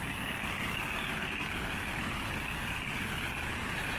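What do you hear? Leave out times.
Steady hum of road traffic from a nearby roadway, an unbroken rushing drone with no distinct single vehicle standing out.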